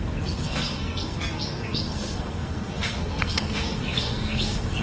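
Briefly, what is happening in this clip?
Small birds chirping outdoors.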